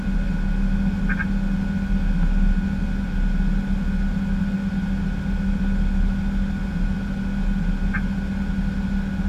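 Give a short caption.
Airbus A320 flight-deck noise in the climb: a steady drone of engines and airflow, with a low hum and a faint steady higher tone.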